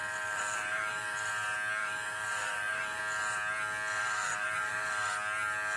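Joyzee Hornet adjustable-blade dog clipper running on high speed, a steady buzzing hum, as its blade skims over a Goldendoodle's thick coat to shape it.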